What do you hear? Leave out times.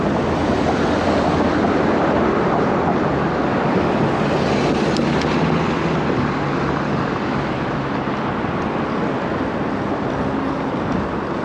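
City street traffic heard from a moving bicycle.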